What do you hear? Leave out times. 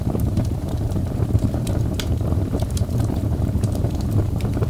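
Wood fire burning in a fireplace: a steady low sound of the flames with scattered sharp crackles and pops from the logs.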